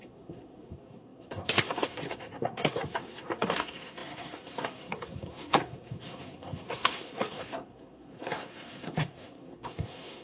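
Hard plastic parts of a Transformers Legacy Twin Twist action figure clicking and rattling in the hands as it is twisted and folded through its transformation, starting about one and a half seconds in. Near the end a paper instruction sheet is rustled.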